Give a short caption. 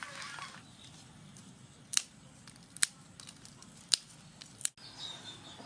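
Dried pork skin frying in a wok of hot oil.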